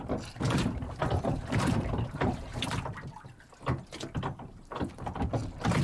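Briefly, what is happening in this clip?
A dock moving: irregular clusters of creaks and knocks.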